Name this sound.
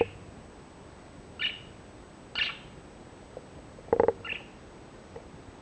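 budgerigar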